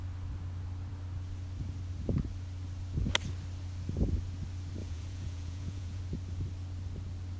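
A single sharp click about three seconds in: a 6-iron striking a golf ball off the tee. Under it, a steady low hum with a few dull low thumps.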